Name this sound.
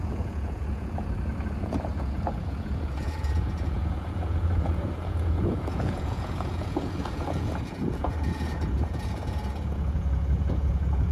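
truck engine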